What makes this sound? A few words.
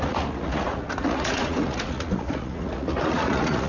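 knocks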